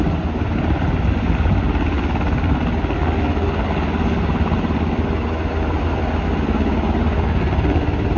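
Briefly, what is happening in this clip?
UH-60 Black Hawk helicopter running steadily, a loud, even rotor and turbine noise with a deep low hum underneath.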